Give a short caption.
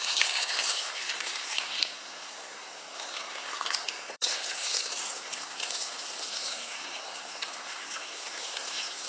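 Pickling brine poured from a glass measuring cup through a plastic canning funnel into mason jars of cauliflower, a light uneven trickle and splash as the jars are backfilled.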